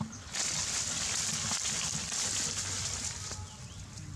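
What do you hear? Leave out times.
A dog rooting and digging at a burrow in dry grass and loose dirt.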